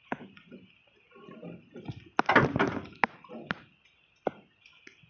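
Scattered knocks and thuds of cut logs being handled and stacked on a truck's metal log rack, with a louder cluster of knocks about two and a half seconds in. A steady high hiss sounds in the background.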